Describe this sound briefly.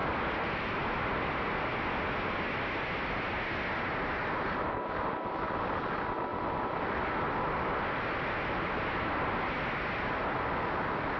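Mini Drak FPV quadcopter in flight, heard through its onboard camera: loud, steady wind and propeller noise.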